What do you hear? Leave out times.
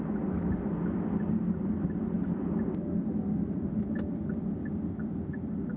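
Steady road and engine noise heard inside a moving taxi's cabin.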